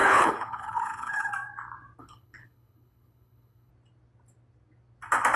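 Movie trailer soundtrack: a loud burst of noise cuts off under half a second in and a few fading tones die away, leaving near silence for a couple of seconds. The soundtrack comes back in suddenly near the end.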